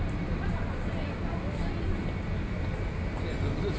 Walking across the different streets, Traffic Sound, Market, Binaural recordings, ( Keep the volume slightly larger opening )Zoom H4n+ Soundman OKM II
Taipei City, Taiwan, 15 February, 14:13